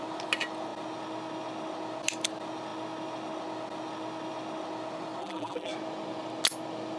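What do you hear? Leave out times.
Spring-loaded desoldering pump (solder sucker) being cocked and triggered.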